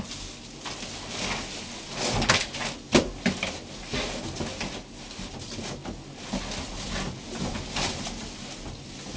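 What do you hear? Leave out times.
Plastic wrapping and cardboard box rustling and crinkling as a heavy water softener is handled and pulled out of its box.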